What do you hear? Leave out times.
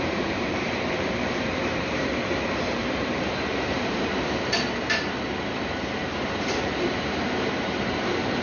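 Steady workshop machinery hum.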